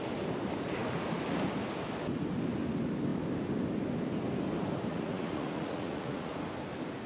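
Ocean surf breaking and washing up the beach, a steady rushing with wind buffeting the microphone; it eases off slightly near the end.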